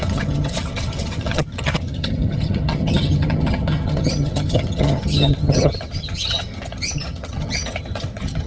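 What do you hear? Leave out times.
A flock of racing pigeons flapping and clapping their wings as they jostle over a grain feeding tray.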